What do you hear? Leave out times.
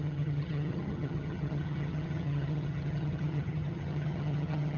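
Dodge Challenger SRT Hellcat's supercharged 6.2-litre V8 idling at the exhaust.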